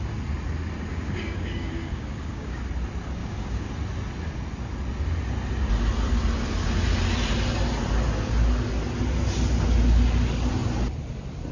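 Street traffic in the rain: a steady hiss of tyres on wet road with a low rumble, swelling through the second half as a vehicle passes and easing off near the end.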